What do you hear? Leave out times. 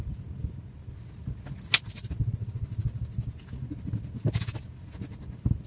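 A paper sheet being handled on a wooden desk: scattered small taps and short rustling scrapes.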